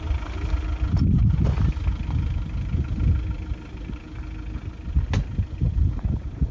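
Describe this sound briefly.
Gusty low rumble of wind buffeting the microphone, swelling and easing, with a few sharp clicks.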